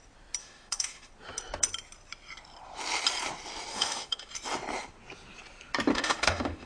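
A utensil clinking against a bowl of noodle soup, then a long slurp of broth drunk straight from the bowl about two and a half seconds in, with more clinks near the end.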